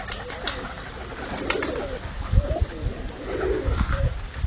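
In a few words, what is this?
pigeon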